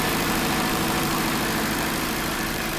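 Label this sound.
diesel generator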